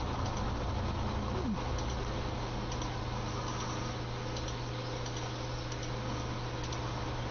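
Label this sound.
computer mouse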